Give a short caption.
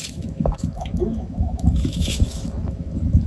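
Knife slicing through a red onion held in the hand: a series of short, irregular crunching cuts.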